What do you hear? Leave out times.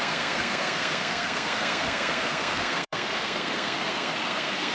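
Steady rushing of the Butakovsky waterfall, a thin mountain waterfall pouring down a rock cliff.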